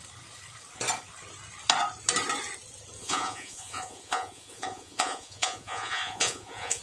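Steel spoon stirring and scraping against a metal pan, short scrapes and taps about twice a second, some with a brief metallic ring, over a faint sizzle of frying. Most of the strokes are in an aluminium kadhai of hot oil with whole spices.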